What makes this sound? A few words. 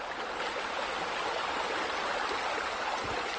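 running water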